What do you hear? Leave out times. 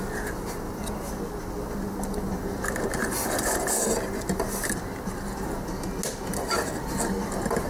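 Hands handling and fitting parts onto a plastic toy quadcopter: plastic rubbing and scraping, with scattered sharp clicks as the body creaks.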